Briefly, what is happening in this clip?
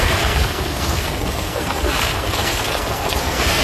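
Surf breaking and washing up a sandy beach, swelling and easing several times, with wind buffeting the microphone as a low rumble.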